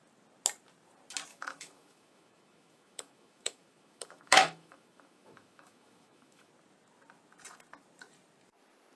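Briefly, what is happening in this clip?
Small hand-work noises on a wooden bench: scattered sharp clicks, snips and taps from wire cutters, wires and metal shower-head parts being handled.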